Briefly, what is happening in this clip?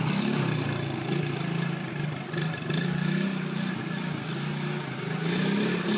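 Honda ATC 70 three-wheeler's small four-stroke single-cylinder engine running while it is ridden, revving up and dropping back over and over.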